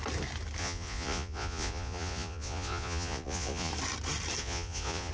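Plastic packaging crinkling and rustling as a rhinestone steering wheel cover is pulled out of its wrapping, with irregular crackles throughout and a steady low hum underneath.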